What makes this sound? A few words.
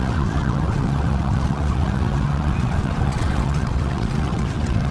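siren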